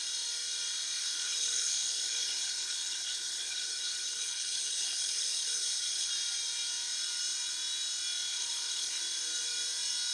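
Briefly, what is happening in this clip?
Small indoor remote-control helicopter's electric motor and rotors whining steadily in flight.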